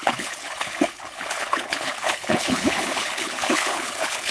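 Irregular splashing of shallow stream water as a person wades through it and works with her hands in the water.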